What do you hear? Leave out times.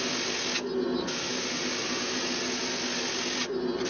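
Hydraulic forging press running as it squeezes a hot billet: a steady hiss with a hum underneath.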